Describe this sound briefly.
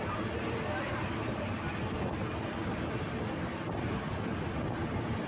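Steady engine and road noise inside a moving vehicle's cabin at highway speed.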